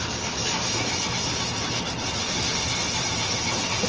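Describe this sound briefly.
Cloth rag rubbing light rose leather dye into a flame maple strip: steady rubbing of cloth on wood, with a couple of light taps.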